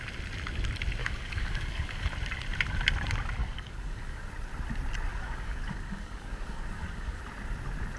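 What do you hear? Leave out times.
Muffled underwater ambience picked up by a submerged action camera.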